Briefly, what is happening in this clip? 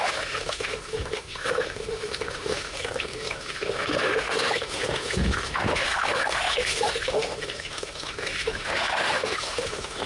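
Water trickling from a hose pipe into a plastic basin of water, with small splashes and drips as fruit is rinsed by hand. It runs faint.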